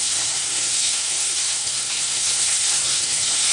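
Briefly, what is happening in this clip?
Chopped onion, curry leaves and crushed ginger and garlic sizzling in oil in a nonstick frying pan, stirred with a wooden spatula that scrapes and knocks against the pan.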